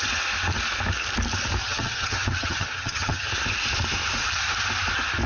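Ice hockey play on the rink: a steady scraping hiss with frequent sharp clicks and knocks, over an uneven low rumble.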